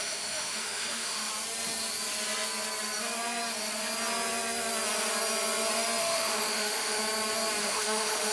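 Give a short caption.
3DR IRIS+ quadcopter hovering, its four electric motors and propellers buzzing with several pitches that waver up and down as the motors keep adjusting speed.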